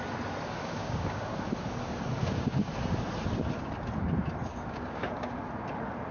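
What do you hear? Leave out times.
A convertible sports car driving slowly up and pulling to a stop, its engine running.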